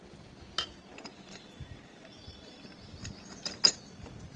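Steel clutch plates of a Bajaj CT100 motorcycle engine clicking and clinking as they are pressed by hand into the clutch basket: a single click about a second in, then a quick cluster of clicks near the end, the last one the loudest.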